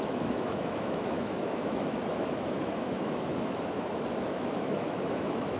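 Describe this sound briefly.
Fast, muddy river water rushing past in a steady, unbroken wash.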